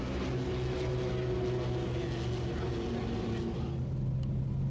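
Ferrari F50's V12 engine running at low revs, a steady deep drone; about four seconds in the engine note changes, the upper part dropping away and a lower tone coming forward.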